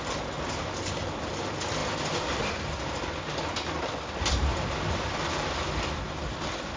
koeln, rain in cullis - koeln, hail on roof-light
hail during a thunderstorm.
recorded june 22nd, 2008.
project: "hasenbrot - a private sound diary"
Cologne, Germany